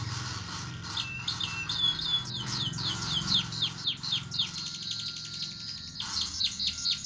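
Male canary singing: long runs of quick, high down-sweeping notes, with a few short held notes about one and a half seconds in and a faster rattling trill near the end.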